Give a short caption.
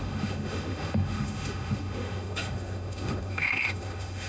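Cutlery and dishes clinking and knocking during a meal: a few scattered knocks.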